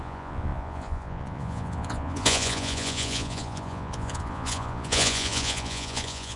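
Plastic bag of prawn crackers crinkling and rustling as the crackers are taken out and laid on a plate, with two louder crinkles about two and four and a half seconds in. A low steady hum sits underneath.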